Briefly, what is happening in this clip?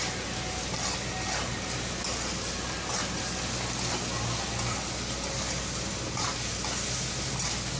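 Chopped prawns and onions sizzling in hot oil in a metal kadai, stirred with a metal spatula that scrapes and knocks against the pan.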